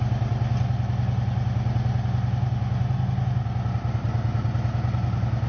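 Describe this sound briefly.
2010 Harley-Davidson Ultra Limited's air-cooled Twin Cam 103 V-twin idling steadily.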